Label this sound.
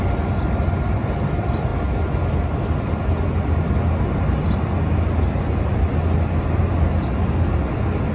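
ambient noise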